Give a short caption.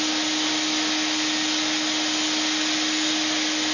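Vacuum cleaner running steadily through a long metal wand and brush nozzle, a constant drone with one strong steady tone under a dense hiss.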